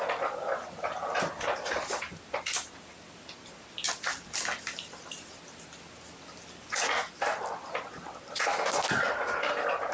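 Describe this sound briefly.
Kittens moving about and playing: bouts of rustling and scratching with light knocks and clicks, coming and going.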